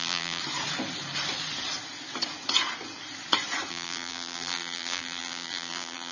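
Metal spatula stirring and scraping brinjal pepper fry in a kadai over a steady sizzle of frying oil, with a few sharper scrapes around the middle.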